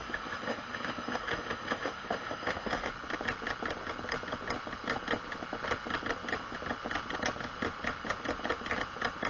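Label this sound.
machine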